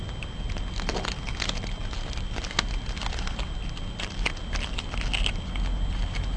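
Cairn terrier chewing and crunching raw chicken thighs on the bone: irregular wet crunches and clicks, some against the bowl, over a steady low rumble.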